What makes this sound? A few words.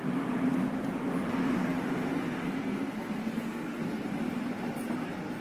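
train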